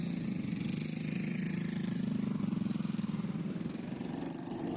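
A small engine running steadily with an even, low drone.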